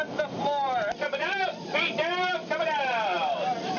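A man's announcement over an airliner's cabin public-address system, over the steady noise of the aircraft cabin.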